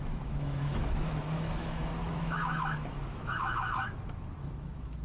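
Police patrol car driving, its engine and road noise heard from inside the cabin, with two short bursts of its siren's fast warble about two and a half and three and a half seconds in, calling the motorcyclist ahead to stop.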